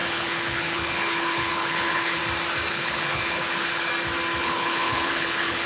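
Steady background hum with an even hiss: room tone, no distinct event.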